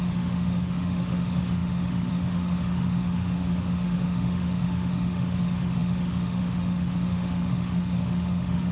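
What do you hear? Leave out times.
A steady low machine hum at one pitch, like a motor or fan running.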